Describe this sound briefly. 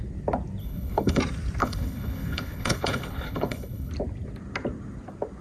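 Scattered small clicks and taps from hands working fishing tackle while rigging a live shrimp on the hook, over a low steady rumble of wind and water around a plastic kayak.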